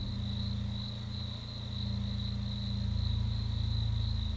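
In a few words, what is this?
cricket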